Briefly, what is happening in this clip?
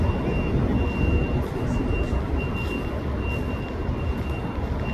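Steady low rumble of road traffic.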